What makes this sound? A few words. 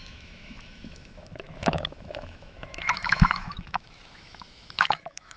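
scuba bubbles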